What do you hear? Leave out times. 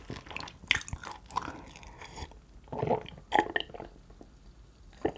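Close-miked chewing of crispy-skinned German roast pork knuckle (Schweinshaxe), with biting, crunching of the skin and wet mouth sounds.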